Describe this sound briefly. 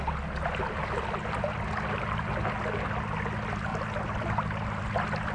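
Small boat moving across calm water: water rushing and splashing along the hull over a low steady hum.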